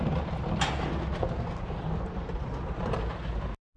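Wind buffeting the camera's microphone, a steady low rumble with a brief knock about a second in; the sound cuts out suddenly near the end.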